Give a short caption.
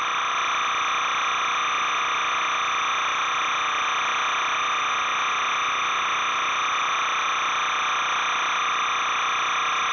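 Steady, unchanging hiss with no distinct events.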